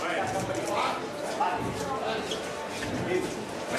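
Indistinct voices of several people talking over one another.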